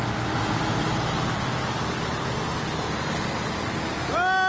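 Diesel tractor engines working under heavy load, towing a dump truck stuck in soft ground, heard as a steady rumble. Near the end a loud, steady, high tone cuts in and is held.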